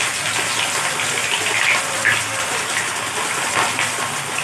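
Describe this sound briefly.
Hot oil in a karahi sizzling hard as raw potato is grated straight into it in thin shreds, with the short scrapes of the hand grater over the hiss.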